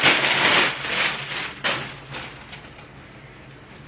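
Clear plastic packaging bag crinkling and rustling as it is pulled open and a quilted jacket is drawn out. The crinkling is loud for about two seconds, with a sharp snap near the middle, then dies down to faint handling.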